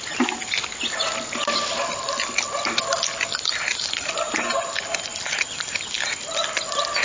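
Icelandic Sheepdog puppy chewing raw chicken wing: a busy run of wet clicks, smacks and crunches as it works the meat and bone. A thin steady high insect drone runs underneath.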